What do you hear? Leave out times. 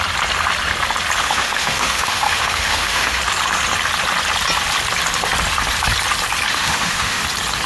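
Tilapia pieces shallow-frying in hot oil in a pan: steady sizzling with small crackling pops, the fish being fried crisp.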